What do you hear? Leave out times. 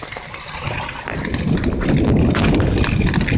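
Wind buffeting and handling rustle on a handheld phone microphone while riding a bicycle, with scattered clicks.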